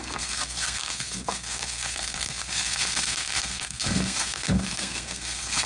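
Plastic bubble wrap crinkling and rustling as it is pulled off a small plastic part by hand, with irregular sharp crackles and a few louder snaps.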